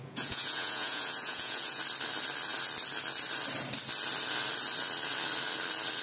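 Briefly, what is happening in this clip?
Electric welding arc sizzling steadily on the steel of a hitch bracket, filling a gap with weld.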